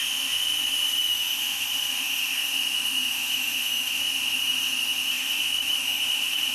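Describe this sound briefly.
Axial SCX24 Jeep mini crawler's small electric motor and geared drivetrain whining under load as it climbs a steep ramp.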